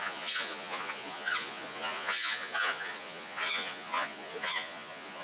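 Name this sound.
monkey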